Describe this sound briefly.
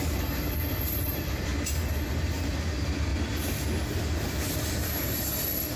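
Loaded freight cars of a mixed freight train rolling past on steel wheels.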